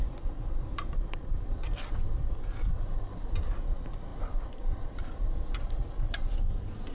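Metal spatula scraping and tapping on a Skottle disc grill as scrambled eggs are stirred, with scattered sharp clicks. These sit over a loud, steady low rumble.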